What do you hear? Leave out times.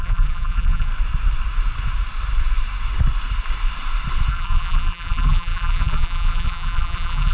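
A mountain stream flowing steadily, with footsteps on a stony path and a low wind rumble on the microphone.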